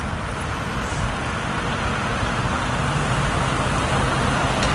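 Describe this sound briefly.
Road traffic.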